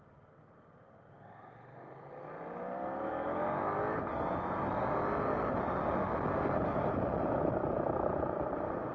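KTM 890 Duke GP's parallel-twin engine accelerating, its pitch rising over a couple of seconds, then running loud at speed with wind rush on the bike-mounted camera. It eases off a little near the end.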